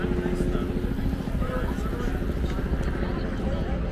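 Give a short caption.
Steady outdoor ambience: passers-by talking, over a low, continuous rumble of road traffic.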